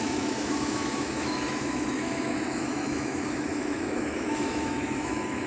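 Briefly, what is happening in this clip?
Container-laden freight wagons rolling past on the rails, a steady rumble and hiss of steel wheels on track that slowly gets quieter.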